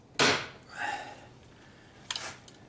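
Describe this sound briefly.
Hand pop-rivet gun setting an aluminum rivet in a steel bracket.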